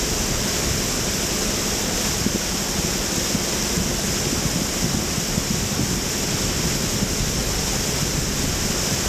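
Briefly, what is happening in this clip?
Steady wind rushing over the microphone with a low rumble underneath.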